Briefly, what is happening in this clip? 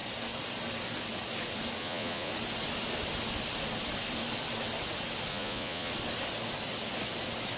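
John Deere 43 corn sheller running and shelling ear corn: a loud, steady mechanical clatter and rattle of ears and kernels going through the machine.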